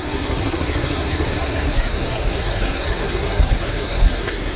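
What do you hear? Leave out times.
Motorcycle engine running steadily, with a continuous rush of noise over it.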